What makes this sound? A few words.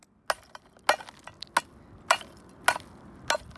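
hammer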